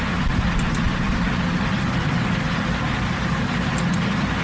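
Steady low background rumble with a machine-like hum, with two faint ticks about a second in and near the end.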